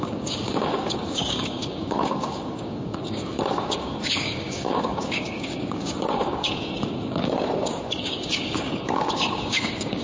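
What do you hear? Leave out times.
Tennis ball struck back and forth in a long baseline rally on a hard court.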